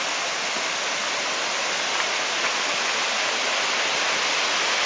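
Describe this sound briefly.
Rushing water of a mountain stream tumbling over small cascades: a steady hiss that slowly grows louder.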